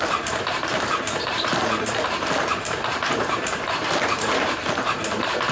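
The passive-ankle biped robot Mercury's feet tapping on a floor mat as it keeps taking recovery steps in place: a quick, uneven patter of footfalls.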